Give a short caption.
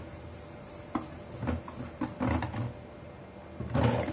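Steel ladle knocking and scraping against a steel bowl as batter is stirred, in irregular clinks.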